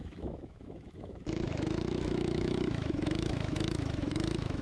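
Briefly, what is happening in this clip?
Motorized drift trike's small engine running and revving as the trike slides.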